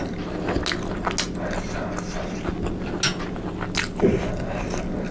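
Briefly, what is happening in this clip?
Close-up chewing and biting of chicken momo dumplings, with wet mouth clicks and smacks at irregular moments. A faint steady hum runs underneath.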